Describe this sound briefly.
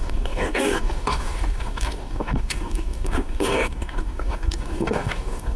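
Close-miked eating sounds from a lapel microphone: a woman chewing and smacking on spoonfuls of rice in broth.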